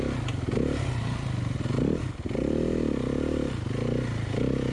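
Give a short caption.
Dirt bike engine running through slow, technical trail riding, the throttle opened and closed in short bursts so the engine note keeps rising and dropping.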